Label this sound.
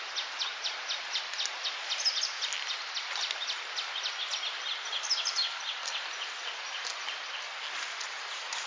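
outdoor ambience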